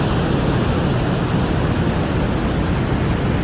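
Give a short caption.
Steady, dense rushing noise, heaviest in the low end, with no tones or separate events. It is presented as a Soviet probe's recording of the harsh winds on the surface of Venus.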